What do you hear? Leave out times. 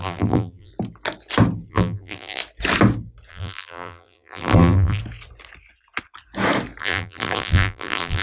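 Slime and soft clay decorations being squished and kneaded by hand in a plastic tub: irregular sticky pops, clicks and crackles, coming in spells of several at a time.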